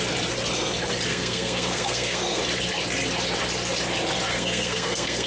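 Steady trickle of running water from an aquaponics system, with a steady low hum underneath.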